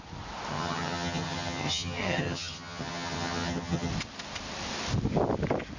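Wind buffeting the phone's microphone in uneven gusts, with handling rustle and knocks as the phone is moved. A short call slides down in pitch about two seconds in.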